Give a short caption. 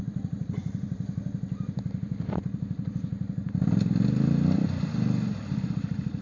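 Quad bike (ATV) engine running under load as it pushes through deep mud and water, revving up and easing off in several surges.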